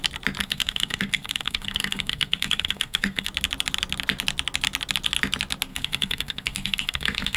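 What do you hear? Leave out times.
Steady fast typing on a Lyn Whale polycarbonate-case custom mechanical keyboard with lubed Gateron Ink Black linear switches on an aluminium plate and GMK ABS keycaps. The keystrokes are dense and come without pauses.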